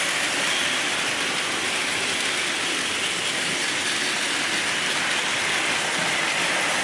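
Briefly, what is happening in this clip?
Several battery-powered Plarail toy Shinkansen trains running together on plastic track: a dense, steady mechanical whir of their small motors and gears, swelling and easing a little as trains pass close.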